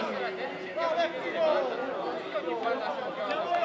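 Several raised voices of football players shouting and calling out over one another, with no clear words.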